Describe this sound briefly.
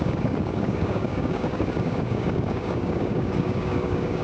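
Two boats' engines running at speed side by side, a steady engine drone under heavy wind and water rush.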